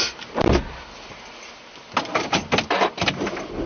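Handling noise inside a car's cabin as a person shifts in the driver's seat: a single dull thump about half a second in, then a run of light clicks and metallic jingling from about two seconds in.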